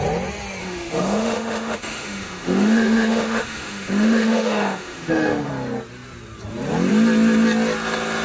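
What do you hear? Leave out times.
Volkswagen Golf Mk1's engine revved hard in four quick blips.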